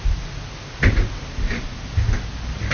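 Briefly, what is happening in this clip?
Handling knocks, clicks and low bumps right at a helmet-mounted camera as the rider moves and handles his gear, about half a dozen sharp ones spread unevenly.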